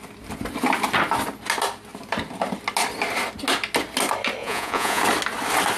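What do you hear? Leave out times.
Handling noises: paper and plastic packaging from a science kit rustling and crinkling, with irregular small clicks and knocks on a countertop.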